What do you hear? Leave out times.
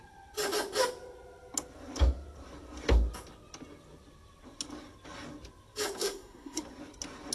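Irregular metallic clicks and clunks from the jet-pump nozzle's trim linkage as a cable-driven trim handle tilts the Sea-Doo Spark steering nozzle up and down. A few of the knocks carry a dull thump, and some ring briefly like struck metal.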